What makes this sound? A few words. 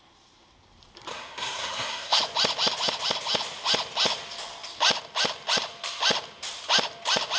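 airsoft gun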